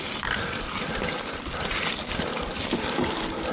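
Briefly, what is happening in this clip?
Mountain bike rolling along a rough trail.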